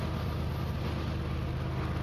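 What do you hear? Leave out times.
Diesel locomotive engine, a GE ES44AC, approaching from a distance with a train; its low, steady drone grows steadily louder as it nears.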